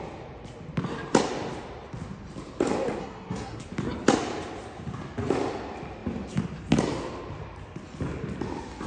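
Tennis ball struck by a racket in a rally, with a sharp hit about every second and a half and softer ball bounces between. Each hit rings on in the reverberant indoor tennis hall.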